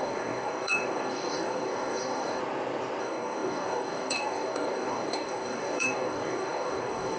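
Metal fork clinking against a ceramic bowl as it stirs soaking meatloaf pieces: three sharp ringing clinks, about half a second in, near the middle and near the end, plus one lighter tap. A steady hum runs underneath.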